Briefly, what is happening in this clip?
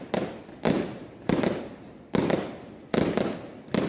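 Fireworks display.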